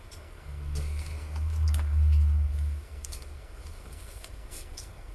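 Small clicks and scrapes of a knife blade and a plastic opening pick working into the seam of a smartphone's glued back cover. A low rumble, the loudest sound, starts about half a second in and stops about two seconds later.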